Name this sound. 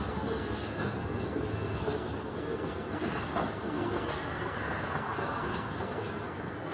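freight train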